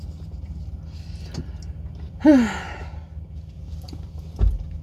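A woman's loud, breathy sigh, falling in pitch, about two seconds in, in rueful exasperation at herself. A couple of short sharp clicks follow near the end, over a steady low hum.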